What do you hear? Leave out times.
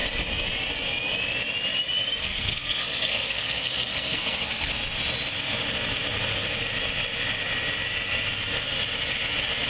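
Air ambulance helicopter's turbine engines running up on the ground with the main rotor turning.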